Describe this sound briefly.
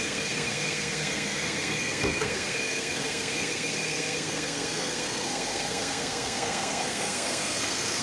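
Plastic hose extrusion line running.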